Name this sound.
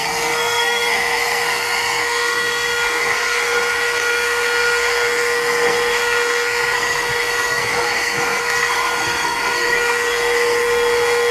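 vacuum cleaner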